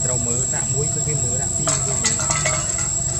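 Steady high-pitched drone of insects chirring, over a low rumbling background with faint distant voices, and a short run of small clicks and rustles about two seconds in.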